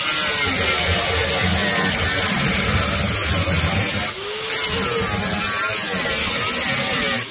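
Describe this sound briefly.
Electric angle grinder with a cut-off disc running and cutting through the sheet steel of a truck's rusty cab corner. Its motor note sags and recovers again and again as the disc bites into the metal.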